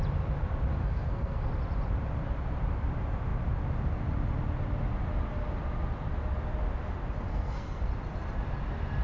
Kienlesbergstraße, Ulm, Deutschland - Kienlesberg Brücke Mallet Stick
For an upcoming sound art project i recorded the new tram bridge (Kienlesberg Brücke) with mallet & Drum sticks. Recorded with 2 Lom Audio Usi Microphones in Spaced AB recording into a Sony M10
Ulm, Germany, 9 July 2018